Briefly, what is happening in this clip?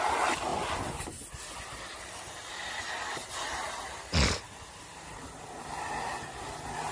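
Water from a garden hose running into a plastic kiddie pool, a steady hiss that dips briefly a couple of times.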